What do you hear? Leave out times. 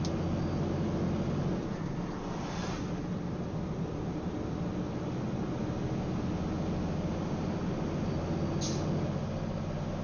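600 hp Cummins diesel in a Kenworth K200 prime mover, heard from inside the cab, pulling steadily through the gears of an 18-speed Road Ranger manual gearbox, with the engine note stepping at each shift.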